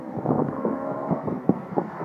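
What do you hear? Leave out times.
Rally car engines on a wet stage: one car approaches revving hard through gear changes.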